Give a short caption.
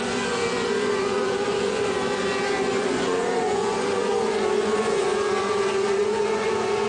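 Several winged sprint car engines running steadily at moderate revs, their pitch wavering a little, without full-throttle acceleration.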